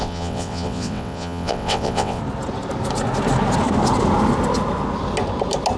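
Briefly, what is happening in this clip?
Scattered light metal clicks and clinks of hand tools and a motorcycle brake caliper being handled.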